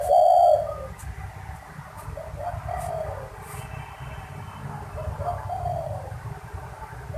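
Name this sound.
dove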